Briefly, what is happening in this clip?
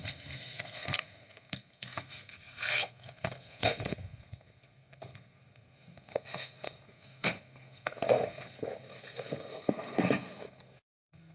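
Handling noise from plastic DVD and Blu-ray cases being moved about by hand: rustling and crinkling with scattered clicks and clacks.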